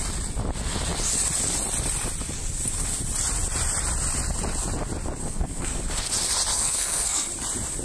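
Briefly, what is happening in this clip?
Wind buffeting the microphone of a camera carried by a skier moving downhill, a steady heavy rumble, over the hiss of skis sliding and carving on packed snow.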